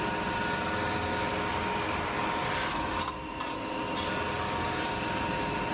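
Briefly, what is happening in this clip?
CNC metal-spinning lathe forming a copper blank over a mandrel: the spindle runs steadily with a high, steady whine while the forming roller presses and rubs on the spinning copper.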